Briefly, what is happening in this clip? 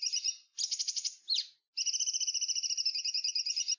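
Cucak cungkok singing.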